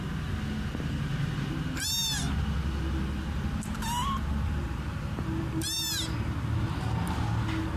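Kitten meowing: two loud, high-pitched meows about four seconds apart, with a fainter short call between them.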